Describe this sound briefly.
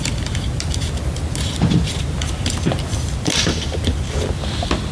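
Scattered light clicks and taps of small screws and metal parts being handled and fitted by hand into an FX Impact air rifle's top block.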